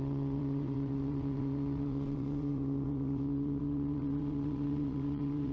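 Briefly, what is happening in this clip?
2020 Suzuki Hayabusa's 1340 cc inline-four engine running under way at a steady engine speed.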